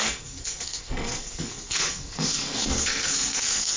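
Clear plastic shrink wrap being peeled and pulled off a laptop box, crinkling and crackling. Sharp crackles come near the start and about two seconds in, and the crinkling grows denser in the second half.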